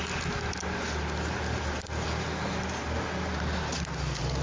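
Compact track loader's engine idling steadily, with a few sharp clicks and knocks as someone climbs up over the fork attachment into the cab.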